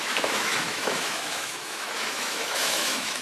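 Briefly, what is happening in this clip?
Cardboard packing inserts and plastic bubble wrap rustling and crinkling as a box is unpacked.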